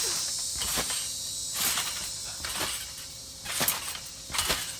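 Trampoline mat and springs thudding as a child bounces, a sharp stroke roughly once a second, over a steady high-pitched buzz of insects.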